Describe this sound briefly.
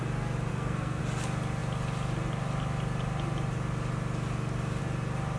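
A motor running with a steady low hum, unchanging in pitch and level, with a few faint clicks on top.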